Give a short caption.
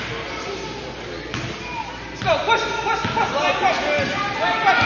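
A basketball being dribbled and bouncing on a gym court during a game, with repeated sharp bounces, amid the voices of players and spectators.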